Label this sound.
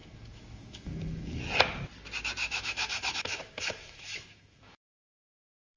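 leather rubbing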